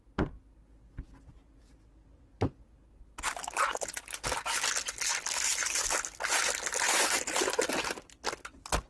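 Foil wrapper of a trading-card pack being torn open and crumpled: a dense crinkling, tearing rustle lasting about five seconds from a little under three and a half seconds in. A few sharp taps come before it and one more near the end.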